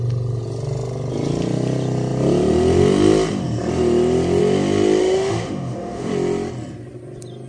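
Engine of a motor vehicle passing close by, growing louder to a peak about two and a half seconds in, shifting in pitch as it goes by, then fading away.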